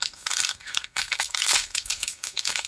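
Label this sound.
foil wrapper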